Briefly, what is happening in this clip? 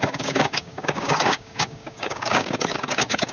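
Small screwdriver backing out the bottom-cover screws of an HP Pavilion Gaming 15 laptop: clusters of light clicks and scrapes with short pauses between them.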